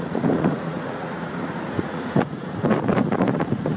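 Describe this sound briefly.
UH-60 Black Hawk helicopter hovering and descending to land, its rotor and turbine running loudly, with wind buffeting the microphone.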